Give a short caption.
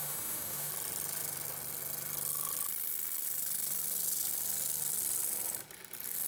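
Homemade bench sander, an electric motor spinning a sanding disc, running while a wooden piece is pressed against the disc: a loud sanding hiss.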